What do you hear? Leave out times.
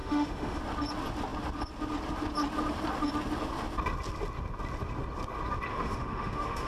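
John Deere disc harrow pulled through dry corn-stalk ground: a steady grinding, rattling rush of the disc blades cutting the soil and the frame shaking.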